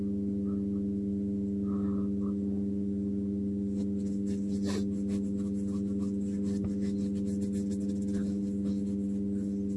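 A steady low hum with several even tones, with faint rustling and light clicks from about four seconds in.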